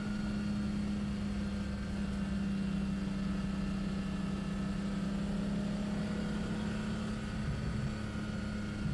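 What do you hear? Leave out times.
Porsche 718 Clubsport's flat-six engine heard from inside the car at speed on track, holding a steady pitch under a haze of road and wind noise.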